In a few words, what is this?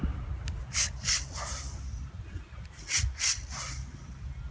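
ball throws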